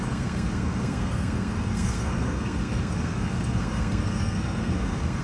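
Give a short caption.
Steady low mechanical rumble.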